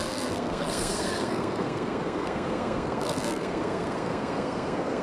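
Steady rush of river water flowing past, with short brighter hisses near the start and again just past two and a half seconds in.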